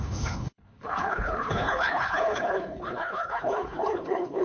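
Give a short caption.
A dog vocalizing in a drawn-out run of calls that rise and fall in pitch, set between two abrupt cuts.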